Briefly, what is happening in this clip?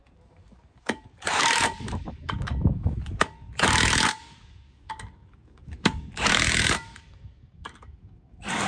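Milwaukee Fuel brushless cordless impact wrench running on the bolts that hold a truck brake rotor to its hub.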